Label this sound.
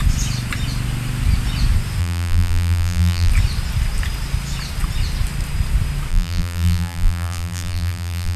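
birds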